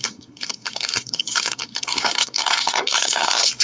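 A foil pack of trading cards being torn open and crinkled by hand: a dense run of rapid crackles that grows louder through the second half.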